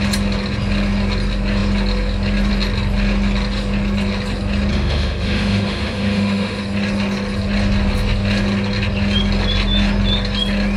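Steady low mechanical hum, as of a motor running, over a low rumble, with a few short high chirps near the end, like birds.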